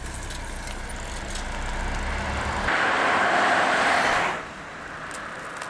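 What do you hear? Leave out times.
Motor vehicle noise on a road: a steady low engine hum.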